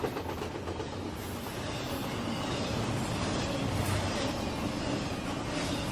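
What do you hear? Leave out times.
Double-stack intermodal freight train passing close by: the cars roll past in a steady rumble, with the wheels clacking over the rails again and again.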